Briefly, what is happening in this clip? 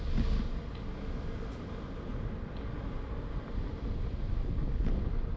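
Street noise heard from a moving bicycle.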